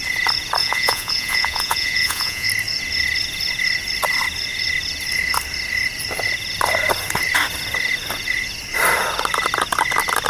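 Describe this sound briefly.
Night chorus of frogs and insects.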